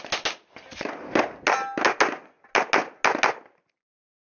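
Rapid pistol fire, about a dozen shots mostly in quick pairs, with a brief metallic ring after one shot a little under two seconds in. The shooting cuts off suddenly about three and a half seconds in.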